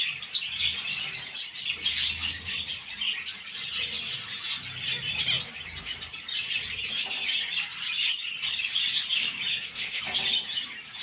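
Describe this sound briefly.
A group of caged zebra finches calling continuously: a dense, overlapping chatter of short, rapid calls.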